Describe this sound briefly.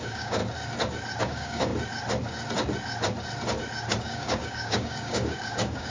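Kodak ESP Office 6150 inkjet all-in-one printing a colour photo: the print-head carriage shuttles back and forth in a steady, quick, even rhythm.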